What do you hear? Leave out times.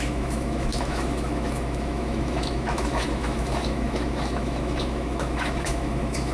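A person chewing a buttery seafood boil close to the microphone: soft, wet, squishy mouth sounds and small scattered clicks over a low steady hum.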